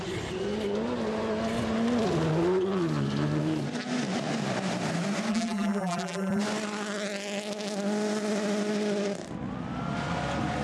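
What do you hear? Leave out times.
Turbocharged four-cylinder WRC rally cars at full speed on a gravel stage, several passing one after another. Each engine note rises and drops again and again through gear changes, over tyre noise on loose gravel.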